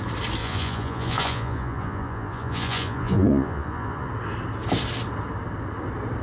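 Fine granulated sugar poured from a bag into a glass bowl in several short spurts, each a soft hissing trickle, with a brief low sound about midway.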